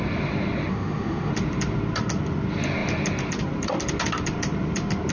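Relays in a Kone TMS50e lift controller test rig clicking, a few at first and then many quick irregular clicks from about three and a half seconds in, as the simulated lift runs to a call.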